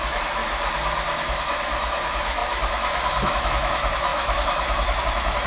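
Volkswagen Golf engine running steadily at idle just after starting, heard from inside the car's cabin.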